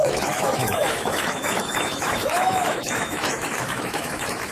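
Audience applauding after a speech. The clapping breaks out suddenly at the start and holds steady, with a couple of short rising-and-falling calls over it, near the start and again about two and a half seconds in.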